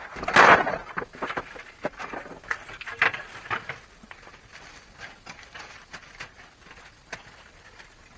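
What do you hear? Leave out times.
Handling and knocking noises.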